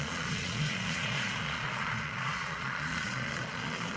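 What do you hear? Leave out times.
Boeing B-17 Flying Fortress's four Wright R-1820 Cyclone radial engines running at takeoff power as the bomber rolls down the runway and lifts off.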